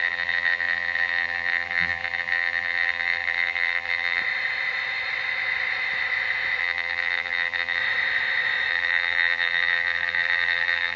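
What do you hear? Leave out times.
Model diesel locomotive running steadily along a model railway with its train of covered hoppers: a steady high whine over an even hiss that does not change.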